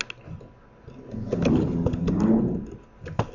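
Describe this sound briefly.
Computer keyboard typing.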